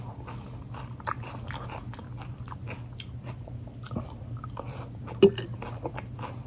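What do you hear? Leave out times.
A person chewing crunchy salad leaves close to the microphone.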